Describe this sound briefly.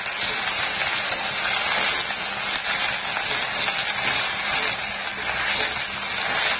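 Colocasia leaves frying in a non-stick kadai as they are stirred and tossed with a steel slotted spatula, a steady sizzle.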